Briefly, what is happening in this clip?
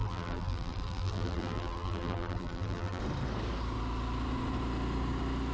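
Honda Twister motorcycle's single-cylinder engine running steadily under the rush of wind on the rider's microphone.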